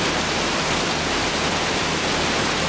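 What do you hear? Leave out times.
Steady rush of flowing water, unbroken and even.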